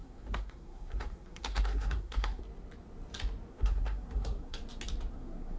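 Computer keyboard being typed on: irregular, separate keystroke clicks, some in quick pairs and runs.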